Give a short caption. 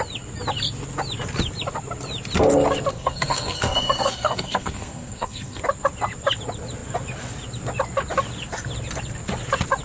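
Rooster clucking in its cage, in short repeated sounds.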